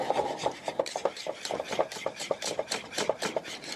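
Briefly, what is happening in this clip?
Whisk beating thickening béchamel sauce in a saucepan, with rapid, steady scraping strokes against the pan as roux is worked into the hot milk.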